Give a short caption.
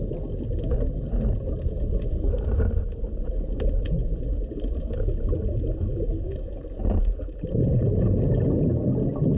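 Muffled underwater rumble and gurgling of moving water, picked up by a camera underwater on a coral reef.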